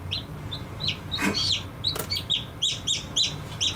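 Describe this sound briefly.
Hatching chicken chick peeping.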